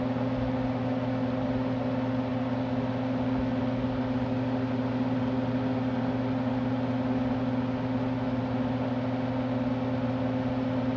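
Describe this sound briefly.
Steady motor hum of a kitchen exhaust fan running.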